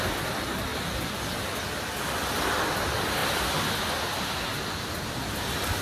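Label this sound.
surf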